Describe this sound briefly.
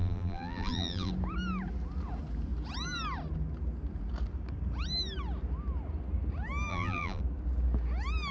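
Newborn kittens mewing.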